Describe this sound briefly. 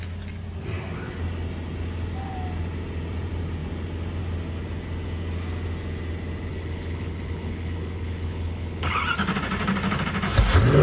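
Koenigsegg Agera RS's twin-turbo V8 being started: after a steady low hum.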